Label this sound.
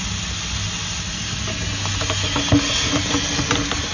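power drill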